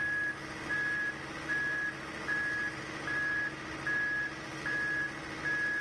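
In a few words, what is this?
reversing alarm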